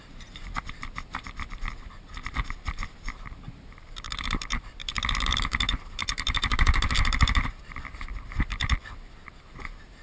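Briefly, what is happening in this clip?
Metal tent peg being worked into packed snow to pin down a lavvu's skirt.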